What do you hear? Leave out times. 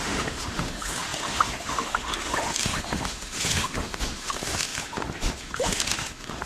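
Choppy river water sloshing and lapping around an angler wading deep in the current, coming in irregular surges.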